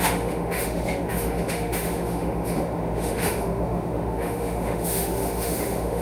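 Room tone: a steady low hum with a few faint scattered clicks and knocks.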